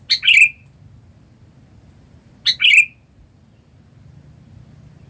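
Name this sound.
bulbul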